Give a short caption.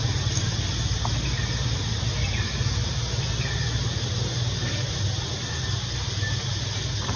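Steady outdoor background noise: a low rumble under an even hiss, with a few faint short high sounds.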